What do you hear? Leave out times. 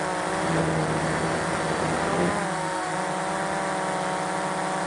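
Cheerson CX-20 quadcopter's electric motors and propellers whining steadily, heard close from the drone's own camera.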